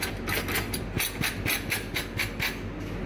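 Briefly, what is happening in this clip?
Metal cutlery clinking in a dishwasher cutlery basket as it is handled.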